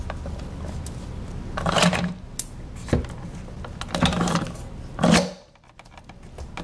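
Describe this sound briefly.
Hard plastic clicks and knocks from a Play-Doh toy's plastic mold and figure being handled while modeling dough is pressed in and peeled off by hand. Light tapping throughout.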